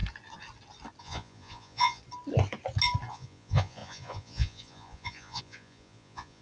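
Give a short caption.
Plastic spoon stirring clear glue and activator in a glass container, clinking and tapping against the glass many times as the slime forms.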